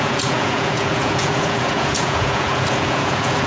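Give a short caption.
Steady background hum with one constant tone, over which orange paper strips faintly rustle and tick as they are woven through a slit paper fish.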